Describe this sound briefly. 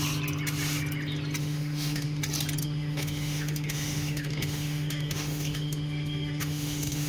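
Steady low hum of a small motor, with scattered light clicks and taps throughout.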